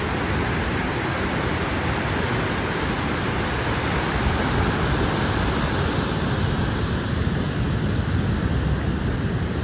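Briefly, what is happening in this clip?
Ocean surf breaking on a beach, a steady, even wash of waves.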